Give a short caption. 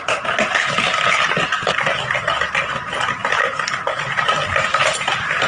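Wire balloon whisk beating melted butter, curd and powdered sugar in a plastic bowl: a quick, continuous rattle and clicking of the wires against the bowl.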